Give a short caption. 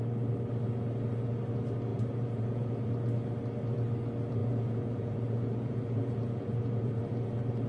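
A steady low hum, like a running appliance or ventilation unit, holding unchanged throughout, with a few faint ticks of a stylus tip on a tablet screen.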